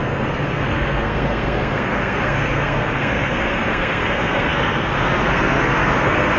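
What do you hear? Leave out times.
Boeing 787-8's twin turbofan engines at take-off thrust.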